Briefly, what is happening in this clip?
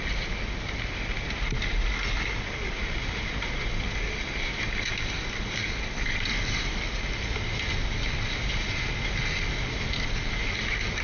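Detachable six-pack chairlift machinery running with a steady hum and low rumble, broken by a few light clacks.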